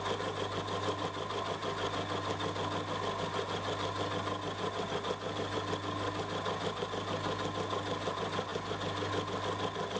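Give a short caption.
Milling machine running a freshly sharpened end mill as it surfaces a block of mild steel, a test of the re-ground end cutting edges. A steady motor hum with the continuous sound of the cut.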